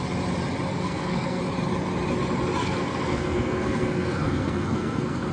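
Kubota DC-93 Extra rice combine harvester running steadily as it cuts and threshes, its diesel engine and threshing drum working together. The machine is running heavy, loaded by a dense, high-yield rice crop.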